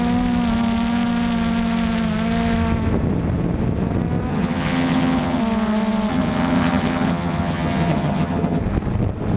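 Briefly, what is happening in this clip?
Blade 350 QX3 quadcopter's four electric motors and propellers running in flight, a close, loud hum with a whine on top. Its pitch shifts up and down several times as the motors change speed.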